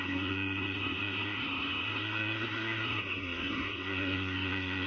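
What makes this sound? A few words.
motorcycle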